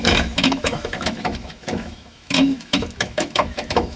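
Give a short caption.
Car jack being worked to lift a Peugeot Partner van.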